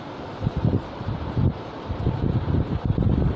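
Chalk knocking against a blackboard as a line of words is written: a run of irregular soft knocks starting about half a second in, over a steady background hiss.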